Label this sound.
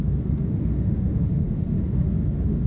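jet engine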